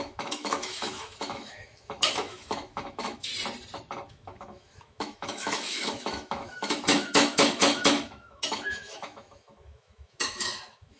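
Metal ladle stirring a thick dal curry in a stainless steel pot, clinking and scraping against the pot. A run of loud, quick knocks comes about seven seconds in, and one more knock about three seconds later.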